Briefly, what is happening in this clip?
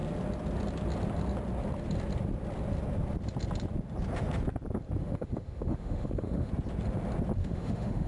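Steady rumble of an open cart driving on a paved road, with wind buffeting the microphone.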